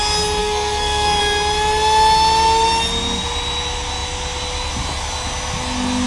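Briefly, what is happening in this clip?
Compact trimmer router running and cutting, trimming the overhanging edge of a glued-on countertop sheet flush. It is a high motor whine whose pitch wavers as the bit is loaded against the edge.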